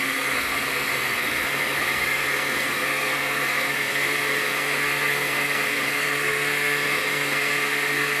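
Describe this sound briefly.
Countertop blender running steadily, liquefying a thick mixture of milk, oil, crackers, cheese and cooked vegetables into a cream.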